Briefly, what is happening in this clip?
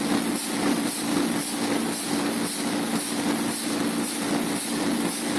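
Large 1933 Burmeister & Wain two-stroke diesel engine running steadily: a continuous mechanical din with a low steady hum and faint regular pulsing.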